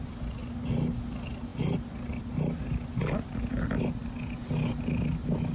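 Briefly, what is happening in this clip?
Domestic cat purring faintly while being stroked.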